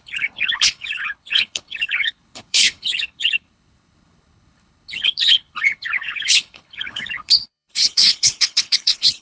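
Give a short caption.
Budgerigar warbling and chattering: a fast, continuous run of short chirps, clicks and squeaky notes.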